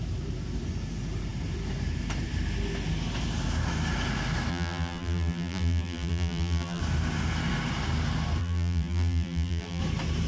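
Virgin Voyager diesel multiple units running with a steady low diesel drone from their underfloor engines, as a train moves slowly past on the rails.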